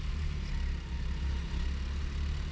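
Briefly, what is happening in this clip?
Go-kart engine running under load, heard from a camera mounted on the kart, its pitch rising and falling as the revs change through the corners, over a heavy low rumble.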